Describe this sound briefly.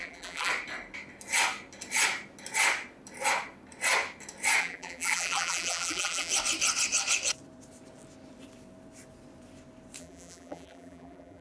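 The steel jaw of an old pincer is scraped back and forth across a flat hand file, its edge being filed flat and bright.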